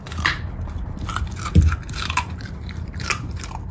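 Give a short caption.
Corgi chewing raw carrot: irregular crisp crunches and bites.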